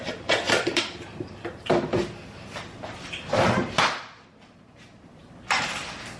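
Kitchen doors and containers being handled: a run of knocks and clunks, the loudest about three and a half seconds in. A short lull follows, then a steady noise starts abruptly near the end.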